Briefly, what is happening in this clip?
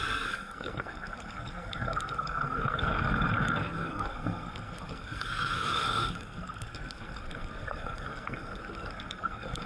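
Scuba diver breathing through a regulator underwater.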